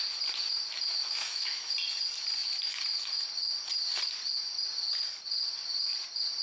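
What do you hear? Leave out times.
A cricket chirping steadily in a fast, evenly pulsing high trill. Over it, cardboard and paper rustle with light knocks as a cylinder sleeve is taken from a parts box and unwrapped.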